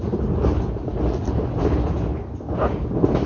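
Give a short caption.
A car rolling slowly along an asphalt driveway.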